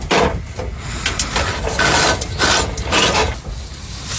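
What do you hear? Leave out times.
Cookware and ingredients being handled during meal preparation: scraping and rubbing with a few sharp knocks.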